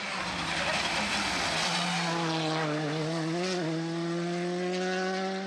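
Hyundai rally car driving past at speed. First comes a loud rush of tyre and road noise, then the engine's note, held at high revs. It dips briefly about four seconds in, then climbs slowly as the car pulls away.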